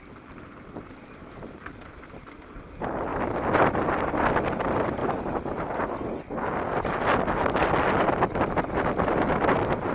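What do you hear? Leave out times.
Wind buffeting the camera microphone while a mountain bike rolls fast down a dirt trail: tyre roar with frequent knocks and rattles over bumps.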